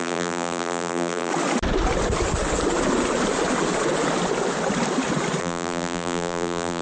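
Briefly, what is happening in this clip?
River water rushing and lapping past a small inflatable raft, a steady wash of sound.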